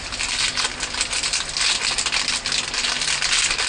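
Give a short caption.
Small green plastic sachet, a Milo packet, crinkling and tearing as it is worked open by hand. It makes a dense run of fine crackles.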